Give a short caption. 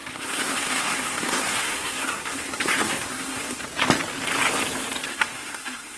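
Evil The Calling mountain bike descending a stony gravel trail at speed. The tyres crunch over loose stones and the bike rattles and clatters over bumps.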